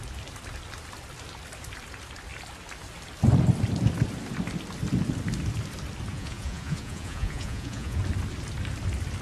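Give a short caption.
Heavy rain falling steadily, with thunder.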